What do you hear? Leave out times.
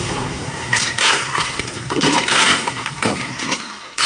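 Dry firewood sticks tossed down from a truck bed, landing on a pile with sharp wooden clatters at irregular intervals, about ten in all.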